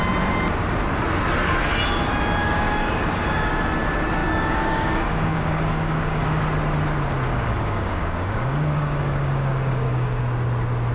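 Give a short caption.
Car engine at speed on a race track.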